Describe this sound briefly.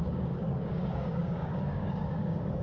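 Several 2-litre saloon stock cars racing around the oval, their engines running continuously and overlapping, with revs rising and falling.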